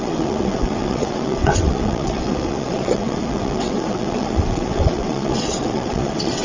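Metal fork and spoon clinking and scraping in a stainless-steel bowl as noodles are stirred and lifted, a few light clinks scattered over a steady low background noise.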